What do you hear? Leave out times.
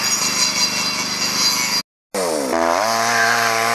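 A handheld power tool with an abrasive disc runs steadily, scouring the wood surface.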